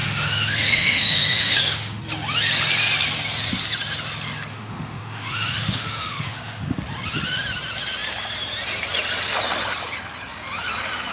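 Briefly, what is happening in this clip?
HPI Crawler King RC crawler's electric motor and gearbox whining, the pitch rising and falling again and again as the throttle is worked while it churns through mud.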